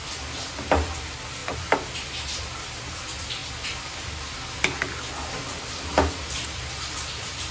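Wooden spatula knocking and scraping against a steel pot while stirring boiling mango syrup. There are a handful of sharp taps, the loudest about a second in and just after six seconds, over a low steady hum.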